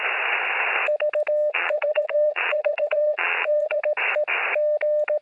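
Radio receiver static, then from about a second in a Morse code (CW) signal keyed in short and long elements, a single tone around 600 Hz alternating with bursts of hiss. It is heard through a radio's narrow audio passband.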